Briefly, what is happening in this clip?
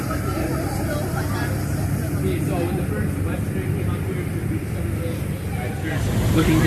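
A tour boat's engine drones steadily, heard from inside the boat.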